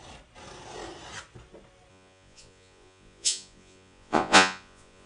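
Sports-card packaging being cut open. There is a soft rubbing of wrappers and cardboard about a second in, then three short, sharp cuts near the end, the last two close together.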